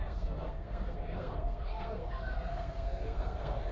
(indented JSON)
{
  "title": "Lingya, Kaohsiung - In the subway",
  "date": "2012-05-18 16:09:00",
  "description": "In the subway, Sony PCM D50 + Soundman OKM II",
  "latitude": "22.63",
  "longitude": "120.34",
  "altitude": "9",
  "timezone": "Asia/Taipei"
}